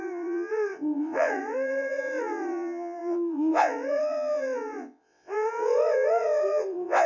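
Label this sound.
dog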